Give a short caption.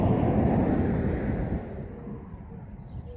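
Outdoor ambience of small birds chirping over a low rumble of wind.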